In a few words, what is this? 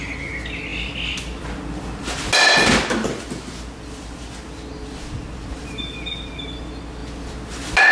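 baseball bat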